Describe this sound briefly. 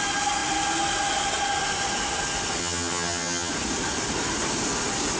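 Siemens 3000 series electric multiple-unit train running past along the platform.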